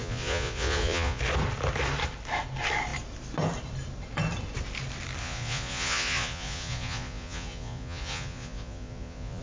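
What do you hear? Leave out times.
Chef's knife slicing boiled pork belly on a wooden cutting board.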